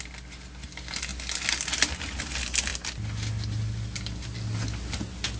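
Plastic tarp crinkling and rustling under hands as a T-square is shifted across it, in irregular crackles that get louder near the end.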